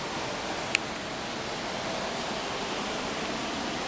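Steady rush of the Ganges running over rocky rapids, an even noise without rhythm, with a single brief click about a second in.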